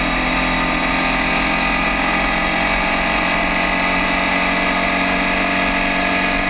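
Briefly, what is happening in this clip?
Formula First race car's air-cooled Volkswagen flat-four engine at full throttle, heard from the cockpit.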